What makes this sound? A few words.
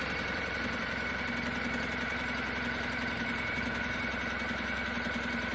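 tractor engine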